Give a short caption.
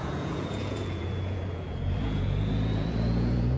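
Semi truck's turbo-diesel engine running, its note swelling and easing.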